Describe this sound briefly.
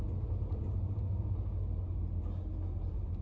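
Scania N250UD double-decker bus under way, heard from on board.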